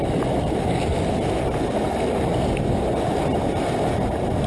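Steady wind rumble on the microphone, mixed with sea waves washing against the rocks of a jetty.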